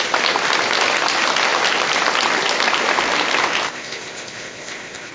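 Audience applauding: dense clapping that drops off sharply about three and a half seconds in, leaving a faint tail.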